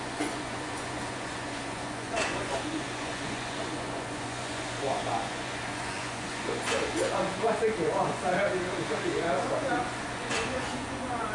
永盛公園, Sanchong Dist., New Taipei City - in the Park
in the Park, Removal packing, Traffic Sound, There came the sound of small factories nearby
Sony Hi-MD MZ-RH1 +Sony ECM-MS907
New Taipei City, Taiwan, 10 February